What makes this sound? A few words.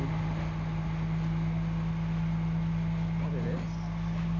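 vehicle engine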